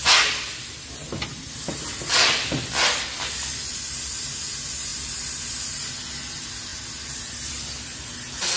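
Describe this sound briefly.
Steady hiss of a small air-powered sander scuffing the paint off around a crack in a plastic car bumper.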